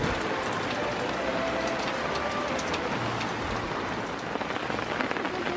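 Steady rain coming down on and around a canvas tent: a constant hiss with many separate drops striking.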